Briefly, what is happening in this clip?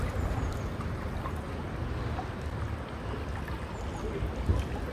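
River water rushing steadily.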